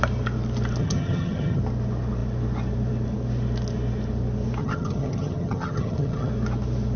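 Soft squishing and faint scraping as a silicone spatula scoops thick mayonnaise out of a metal measuring cup and onto pasta in a glass bowl, a few light scattered clicks. A steady low hum runs underneath.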